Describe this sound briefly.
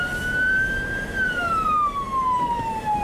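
Siren of a fire-rescue vehicle on an emergency response, sounding a steady wail.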